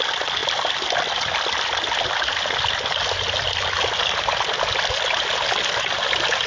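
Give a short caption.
Steady trickling and splashing of a tiered, green-patinated metal rhubarb-leaf fountain, with water running off the leaf edges in thin streams into the basin below. The sound is an even, bright patter with little low end.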